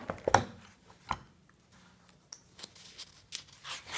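A page of a spiral-bound sketchbook being turned: a paper rustle with a sharp flap about half a second in, then more rustling and brushing of a hand on the paper near the end.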